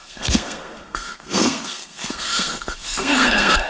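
A sharp knock about half a second in, then a person breathing heavily in and out several times, one breath falling in pitch like a sigh.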